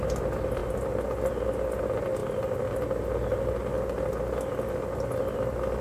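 Gasoline draining in a thin, steady stream from a van's disconnected rubber fuel hose, splashing into a plastic tub. A low rumble runs underneath.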